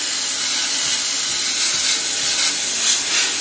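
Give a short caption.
Handheld spot sandblaster running with a steady, high hiss of air and grit, blasting rust out of the steel seam of a car's inner wheel well so it won't fester back through.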